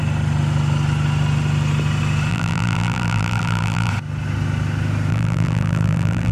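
2006 Mini Cooper S's supercharged four-cylinder engine idling steadily through a Borla exhaust, with a brief break about four seconds in.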